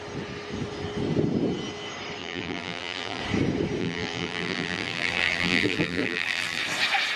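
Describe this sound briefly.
Twin turbofans of a Cessna Citation business jet landing and rolling out.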